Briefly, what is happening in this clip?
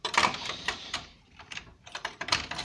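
A barred cell door being shaken and pushed by hand.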